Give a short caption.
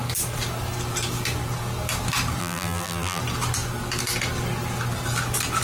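Scattered light clicks and taps of small parts, wires and tools being handled on a workbench, over a faint steady low hum.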